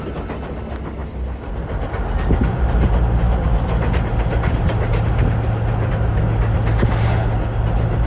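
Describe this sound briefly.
Steady low rumble of a car driving alongside a train.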